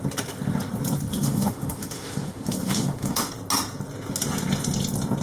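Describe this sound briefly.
Wet sauerkraut squeezed hard by hand in a stainless-steel sieve, its water splashing and dripping out into the sink.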